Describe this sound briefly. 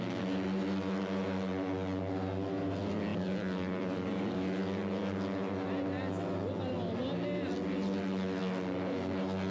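Racing motorcycle engines running on the circuit.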